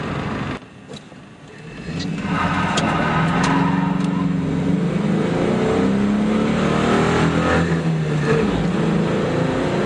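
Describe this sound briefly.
1996 Ford Mustang's 3.8 L 90-degree V6 on its stock single 2-inch exhaust, heard from inside the cabin, accelerating hard in a manual car. The pitch climbs and falls repeatedly as it revs up through the gears.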